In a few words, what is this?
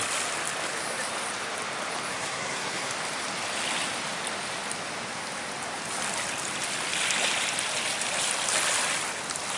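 water lapping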